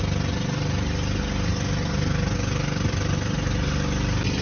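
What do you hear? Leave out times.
An engine running steadily.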